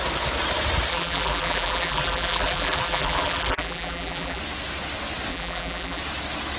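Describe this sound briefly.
Steady rush of water.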